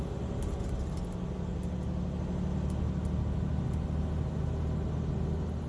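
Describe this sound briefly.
Heavy truck's diesel engine and road noise droning steadily inside the cab at highway speed.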